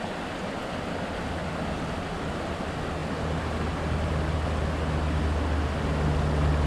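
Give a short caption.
Mountain river rushing over rocks in a shallow riffle, a steady hiss of water.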